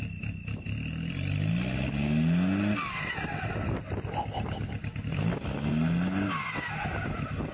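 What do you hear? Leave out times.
Straight-piped Volkswagen TDI diesel engines revving hard, again and again. The note rises and falls repeatedly across three clips joined by abrupt cuts. In the last part a high whistle climbs over the engine.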